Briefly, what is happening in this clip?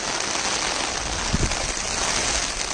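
Steady rain falling, a dense even hiss, with a few short low bumps on the microphone.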